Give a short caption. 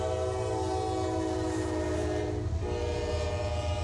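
CSX freight train's locomotive horn, a chord of several notes, sounding in separate blasts.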